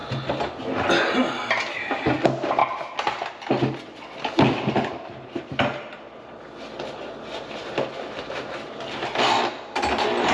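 Hard objects clattering and clinking irregularly while a clogged kitchen sink drain is worked on.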